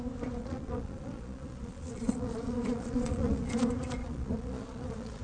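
Honeybees buzzing thickly around an open hive and a comb frame that is crowded with bees: a steady, even hum. A few light knocks and clicks come between about one and a half and three and a half seconds in.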